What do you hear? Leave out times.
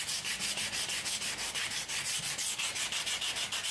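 Sandpaper rubbing over body filler by hand in quick, even back-and-forth strokes.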